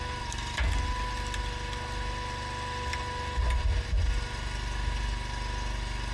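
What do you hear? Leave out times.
Honda GX690 V-twin engine running steadily to drive a homemade hydraulic log splitter.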